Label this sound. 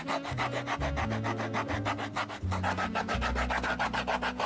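rasp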